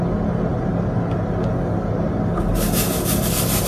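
A steady low hum. About three seconds in, a dry, rattling rustle begins: resin diamond-painting drills shifting in a plastic drill tray as it is handled.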